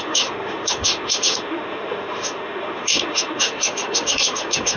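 Old brass-handled steel scissors being opened and closed repeatedly, the blades rasping against each other in faint, short, crisp scrapes: a few at first, then a quick run of about a dozen near the end. Sewing-machine oil is being worked into the stiff pivot to free it.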